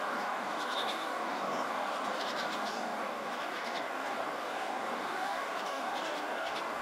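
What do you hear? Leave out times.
Steady hum of distant road traffic on a bridge, with short, high chirps from small songbirds scattered throughout.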